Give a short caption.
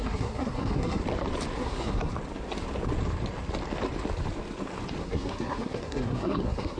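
Mountain bike clattering and rattling as it rides fast downhill over a rough trail, with dense irregular knocks from the tyres and frame hitting bumps, over low wind rumble on the microphone.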